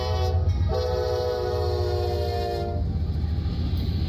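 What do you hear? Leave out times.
Norfolk Southern diesel locomotive's air horn sounding three blasts, a short one between two longer ones, over the low rumble of the diesel engines.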